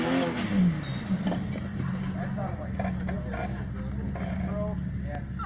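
Jeep engine running steadily at a low pitch, with people talking over it.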